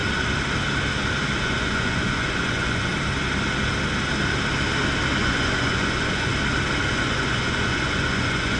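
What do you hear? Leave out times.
Helicopter in flight heard from inside the cabin: a steady drone of engine and rotor with a constant whine above it.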